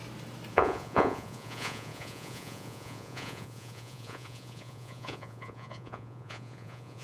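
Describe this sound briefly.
Kitchen clatter of pans, plates and utensils being handled at the stove: scattered sharp clinks and knocks.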